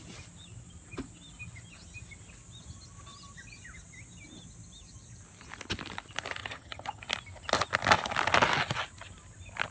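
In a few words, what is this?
plastic sack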